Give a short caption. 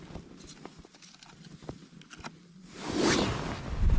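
Footsteps of boots on thin new ice.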